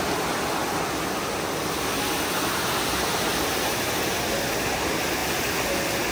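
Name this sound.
water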